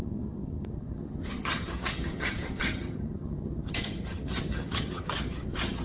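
Twist-style pepper mill grinding peppercorns: quick crunching clicks in two spells with a short pause between.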